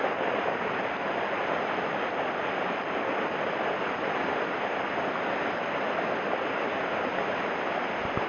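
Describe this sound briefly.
Mountain stream rushing steadily over a small rocky cascade into a pool.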